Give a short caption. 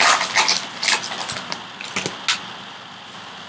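Trading card pack wrapper being torn open and crumpled by hand.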